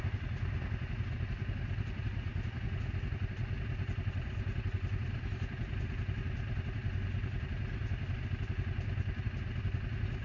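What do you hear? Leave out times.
Suzuki King Quad 750 ATV's single-cylinder engine idling steadily.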